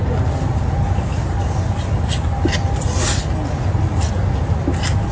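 Luosifen rice noodles slurped from a bowl in a few short, hissing bursts, over a steady low rumble.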